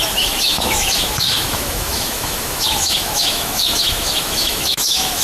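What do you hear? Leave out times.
Bushtits calling: many short, high chirps in quick succession.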